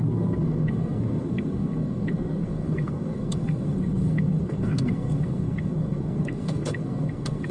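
Car interior noise while driving, a steady low rumble of engine and tyres. Over it the turn-signal relay ticks evenly about twice a second as the car turns off into a side street. A few sharper clicks come near the middle.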